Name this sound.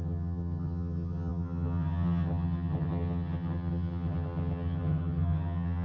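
motorcycle engine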